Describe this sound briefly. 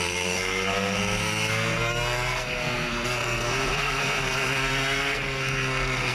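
Racing kart engine pulling away from a standstill and lapping, its pitch climbing as it accelerates and dipping and rising again through the corners.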